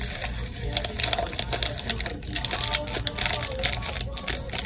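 Dry Orbeez water beads poured from a plastic bag into a bottle of water: a rapid, dense patter of tiny clicks and plinks as the beads spill in, thickening about a second in and stopping just as the pour ends.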